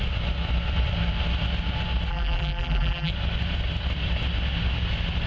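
Covered hopper cars of a freight grain train rolling past, a loud, steady rumble of steel wheels on rail.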